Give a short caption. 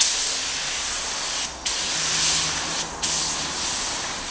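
Compressed-air gravity-feed spray gun hissing steadily as white primer sealer is sprayed onto a bare car body, with a few brief breaks where the trigger is let go between passes.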